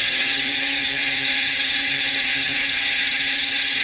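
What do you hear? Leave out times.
2014 Arctic Cat El Tigre 6000 snowmobile's two-stroke engine under way, heard from the sled.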